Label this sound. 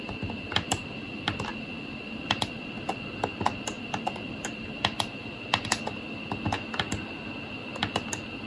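remote control buttons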